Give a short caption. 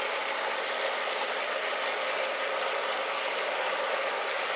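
Steel Eagle rotary surface cleaner running on a concrete floor: a steady, loud hiss of high-pressure water jets spinning under the hood.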